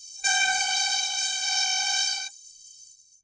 Squeaky Toy, high pitched, squeze, squeak, squeal, in, long-002
A rubber dog toy chicken being slowly squeazed to let out a long shrill squeal and lots of air escaping
dog, plastic, rubber, squark, squeak, toy